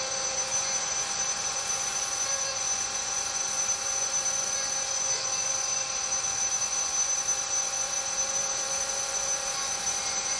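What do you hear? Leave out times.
Dremel rotary tool in a drill-press stand running at high speed with a steady high whine.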